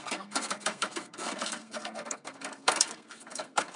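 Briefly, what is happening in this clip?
A glass shelf being pushed into a metal-framed glass display cabinet, squeaking and scraping against the frame with many small clicks and clinks. The uploader calls it horrible screeching.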